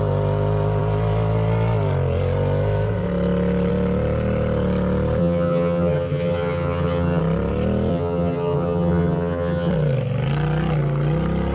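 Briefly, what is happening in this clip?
Tube-chassis Polaris RZR side-by-side engine revving hard in repeated bursts as it claws up a wet rock ledge, pitch rising and falling with each throttle stab.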